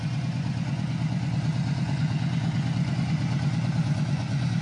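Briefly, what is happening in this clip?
Yamaha VMAX's V4 engine idling steadily.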